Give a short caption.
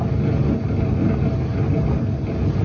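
White Knight C45CW vented tumble dryer running, its drum turning with clothes tumbling inside, a steady low rumble. The drum bearing has gone, which makes the machine noisy.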